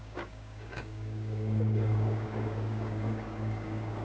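A steady low hum, like a small motor running, that swells in about a second in, after a couple of light knocks.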